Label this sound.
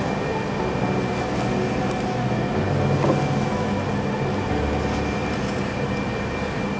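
machine hum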